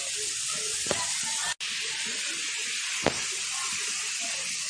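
Steady hiss of rushing water, with two faint clicks.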